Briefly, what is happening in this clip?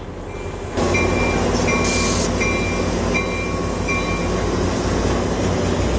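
NJ Transit push-pull commuter train rolling past at close range: steady wheel and rail noise, with a high-pitched whine that rises slowly in pitch as the train gathers speed.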